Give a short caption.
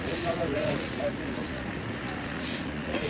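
Shop ambience: a steady low hum with faint voices in the background and a few short rustling noises.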